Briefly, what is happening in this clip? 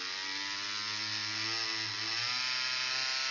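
Small electric motor of a variable-speed mini grinder whining as its speed is turned up and down on the control box knob.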